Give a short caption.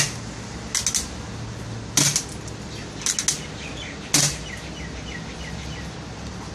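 Paintball marker firing on air with no hopper fitted.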